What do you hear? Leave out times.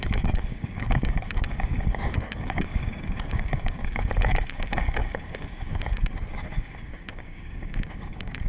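Mountain bike descending a dirt downhill trail at speed: a continuous rumble of tyres on packed dirt, broken by frequent irregular knocks and rattles as the bike hits bumps and jumps.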